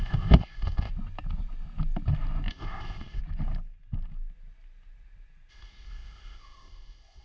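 Handling noise from a body-worn action camera being turned around: rubbing and knocking on the microphone for about three and a half seconds, then a steadier low wind rumble.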